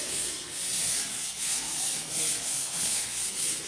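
Board duster wiping a chalkboard, rubbing back and forth in repeated strokes to erase chalk writing.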